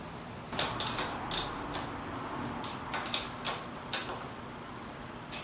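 Light metallic clicks and taps, about ten scattered irregularly, from small hardware and parts being handled while a turn signal is fitted through its mounting bracket on the motorcycle's fork.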